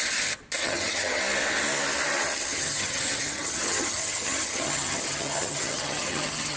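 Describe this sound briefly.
Electric pressure washer running, its pump motor humming under the hiss of the high-pressure jet spraying a tractor's engine and chassis.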